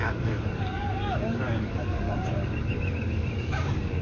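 Car engine and road rumble heard from inside the car's cabin while driving, with voices from the street outside. A high warbling tone runs through the middle.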